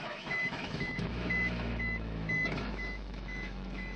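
A Suzuki Aerio's dashboard warning chime beeping steadily about twice a second, while the car's engine starts about a second in and runs with a steady low hum.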